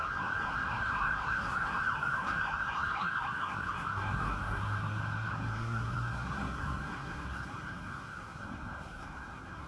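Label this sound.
siren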